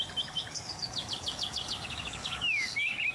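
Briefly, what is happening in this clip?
Many songbirds chirping and trilling together, with fast runs of repeated high notes from several birds overlapping, over a low background rumble.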